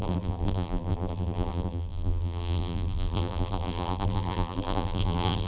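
Mountain bike riding fast down a dirt singletrack: wind buffeting the microphone and tyres rumbling over the ground, with frequent clicks and rattles from the bike.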